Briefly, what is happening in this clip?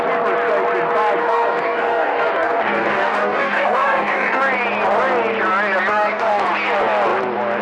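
CB radio receiver on channel 28 picking up skip: several stations transmitting over one another, a jumble of garbled, overlapping voices. Steady heterodyne whistles sit on top, changing pitch several times as carriers key up and drop, so the channel is doubled and blocked.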